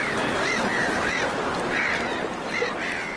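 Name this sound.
bird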